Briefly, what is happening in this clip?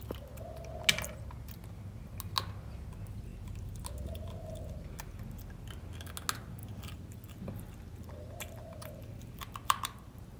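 Baby macaque chewing and crunching peanut candy. Scattered sharp crunches and clicks.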